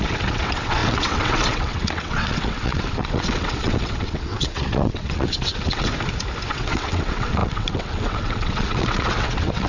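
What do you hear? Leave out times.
Wind buffeting the microphone of a camera riding on a mountain bike on a dirt trail, a steady low rumble. Frequent small knocks and rattles come from the bike jolting over the rough ground.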